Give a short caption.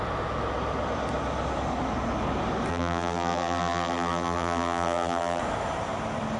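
Class 43 HST diesel power car running past at close range with its coaches, engine note and wheels on the rails mixed.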